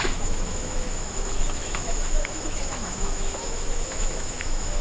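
Insects chirring in a steady high drone, over a low rumble and scattered light ticks.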